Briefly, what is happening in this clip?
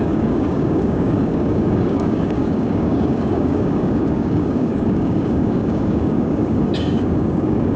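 Cabin noise of an Airbus A320 on its takeoff roll: the engines at takeoff power and the runway rumble make a loud, steady roar.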